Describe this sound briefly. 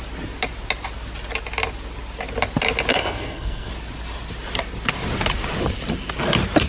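Scattered light clicks and knocks of a seat-belt buckle and its mounting bracket being handled and fitted.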